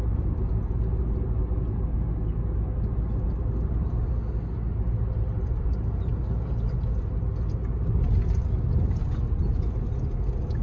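Road and engine noise heard inside a moving car's cabin: a steady low rumble, swelling slightly about two-thirds of the way through.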